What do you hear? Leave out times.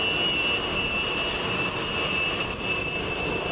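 Fouga Magister's twin Turbomeca Marboré turbojets running: a high whine over a steady rushing rumble. The whine sags slightly.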